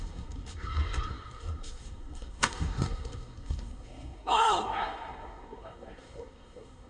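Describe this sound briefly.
Badminton doubles rally.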